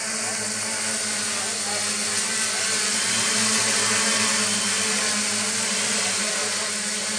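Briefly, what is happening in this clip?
Quadcopter's four brushless outrunner motors (RCMC 2826) spinning Gemfan 9x4.7 propellers in low flight: a steady buzzing hum of several layered pitches.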